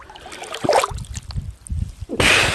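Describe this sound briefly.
Shallow reservoir water sloshing and splashing around a person wading, in uneven surges.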